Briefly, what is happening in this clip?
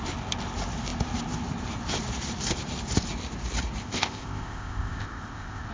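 Cloth rag rubbing and wiping dirt off the grease fitting under a mower deck.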